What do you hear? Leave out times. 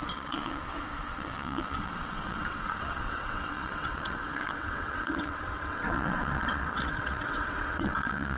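Underwater recording on a scuba dive: a diver breathing through a regulator.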